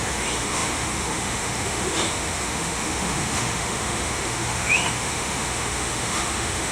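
Steady rush of falling and spraying water from water-park play fountains. Short, high rising squeals of children cut through it a few times, the loudest about five seconds in.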